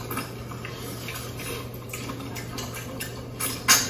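People eating mutton biryani with their hands: a run of wet mouth smacks, sucking and chewing clicks, the two loudest close together near the end.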